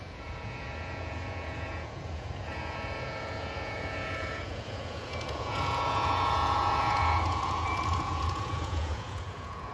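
Sound-equipped model diesel locomotive's horn blowing three long blasts, the third the loudest, over a steady low rumble from the running train.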